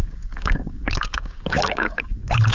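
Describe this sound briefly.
Water sloshing and gurgling around a submerged camera housing.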